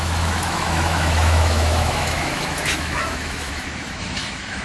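Low engine rumble of a passing vehicle, swelling to its loudest about one and a half seconds in and easing off after about two and a half seconds.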